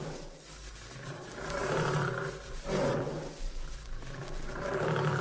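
A lion's low, drawn-out calls, about five in a row, each lasting around a second with short pauses between.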